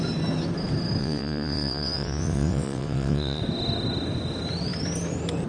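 Outdoor background noise: a steady low rumble with a faint hum, and two thin high whistling tones that each hold for about a second and then glide upward.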